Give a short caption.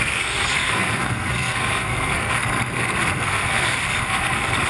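A jump plane's engine and propeller wash at the open door, buffeting the microphone in uneven gusts with sudden dropouts.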